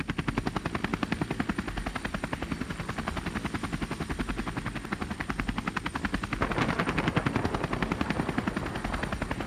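Helicopter rotor sound, a rapid even chopping of about nine beats a second. It fades in at the start and grows fuller about six and a half seconds in.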